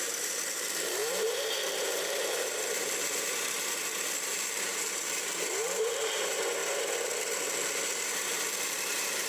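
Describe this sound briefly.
Recorded V8 engine sound played through the small built-in speaker of a battery-powered die-cast Hemi engine model.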